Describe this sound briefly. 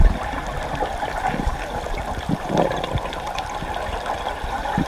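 Scuba diver breathing through a regulator underwater: short hissing inhalations through the demand valve and gurgling bursts of exhaled bubbles, about four breaths, the later ones fainter.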